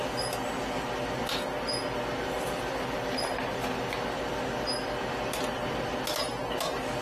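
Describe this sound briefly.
Metal serving tongs clicking against steel salad-bar pans and a paper bowl as kale is scooped: scattered short sharp clicks.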